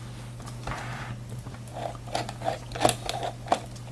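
Small Torx screwdriver turning a self-tapping screw out of a plastic case: faint scratchy scraping and a scatter of small clicks.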